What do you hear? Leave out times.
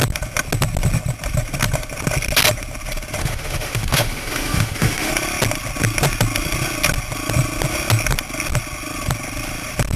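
Off-road dirt bike engine running as it rides a rough rocky single-track trail, heard from a camera mounted on the bike, with frequent knocks and rattles from the bike hitting rocks.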